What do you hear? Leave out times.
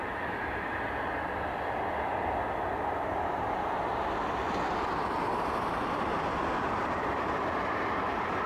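Boeing 737-800's CFM56-7B jet engines running at taxi power as the airliner turns onto the runway and lines up.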